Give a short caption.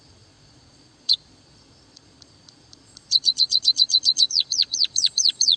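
White-headed munia calling and singing.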